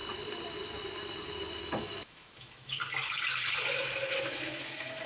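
Silver-nitrate solution boiling in a stainless steel pot over a gas burner, a steady low rumble and hiss. After a cut about one and a half seconds in, the boiled-down solution is poured from the pot into a glass beaker, a splashing trickle of liquid that tails off near the end.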